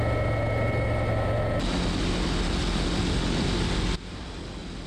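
AW159 Wildcat helicopter heard from inside the cockpit: a steady rotor drone with a constant high whine. About two seconds in it cuts abruptly to engine noise and wind rush from a small propeller-driven UAV. Near the end it cuts again to a quieter rush.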